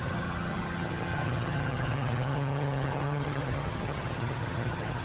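Honda Gold Wing motorcycle engine pulling under throttle, its note rising steadily as the bike speeds up, then dropping away about three seconds in. A steady rush of road noise runs underneath.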